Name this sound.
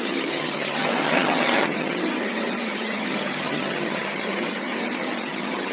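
machine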